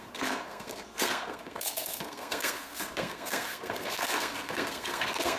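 Utility knife slicing through packing tape and a cardboard shipping box, then the cardboard flaps being pulled open, a run of irregular scrapes and crackles.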